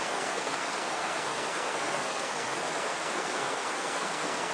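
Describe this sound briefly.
Steady rush of river water falling over waterfalls, a dense even noise with no other events.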